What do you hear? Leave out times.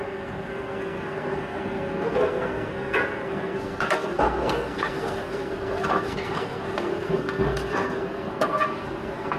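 Long steel ladle stirring and scraping through thick onion-and-tomato masala in a large metal pot, knocking irregularly against the pot's rim and sides, over a steady hum.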